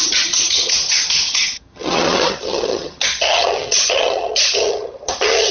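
Small magnetic balls clicking and clacking together as blocks of them are set down and snapped into a row. A quick run of light clicks comes first, then heavier clacks about every half second from about one and a half seconds in.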